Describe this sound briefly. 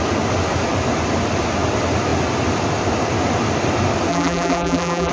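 Rain falling steadily: an even, unbroken hiss with no single drops or thunder standing out.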